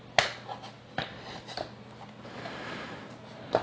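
Silicone rubber bumper case being pulled off an external hard drive: a few sharp snaps as the stretched rubber comes free, the loudest about half a second in and another near the end, with soft rubbing between them.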